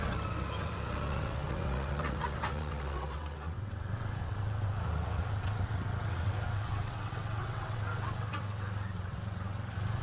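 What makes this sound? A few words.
ATV engine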